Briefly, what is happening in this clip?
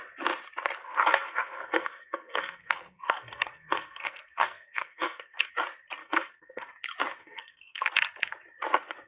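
Crushed ice coated in matcha powder being chewed in big mouthfuls: dense, continuous crunching, with brief pauses between bites.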